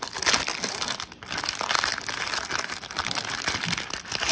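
Thin clear plastic wrap crinkling and tearing as it is peeled by hand off a small cardboard filter box. It is a dense, continuous crackle with a brief pause just over a second in.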